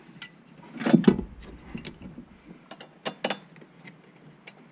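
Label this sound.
bolts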